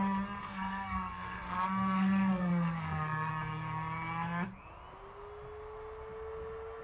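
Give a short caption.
Dremel rotary tool running at high speed and cutting into the copper piece of a microwave turntable motor. Its whine drops in pitch and gets louder as it bites into the metal.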